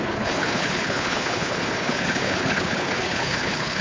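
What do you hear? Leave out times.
Busy street traffic, with a Routemaster double-decker bus's diesel engine running close by.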